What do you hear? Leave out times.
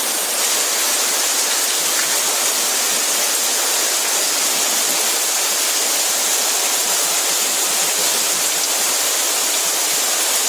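Torrential rain pouring onto flooded pavement, a dense, steady hiss.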